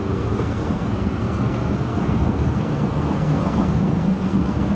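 Tram running along its track with a steady rumble. From about halfway through, a motor hum steps up in pitch and grows louder as the tram picks up speed.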